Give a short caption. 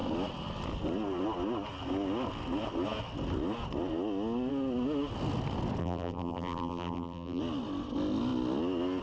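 Dirt bike engine heard from a camera mounted on the bike, revving up and down over and over as the rider works the throttle and gears on rough ground.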